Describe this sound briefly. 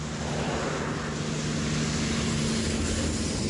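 Diesel trucks passing close on a wet road.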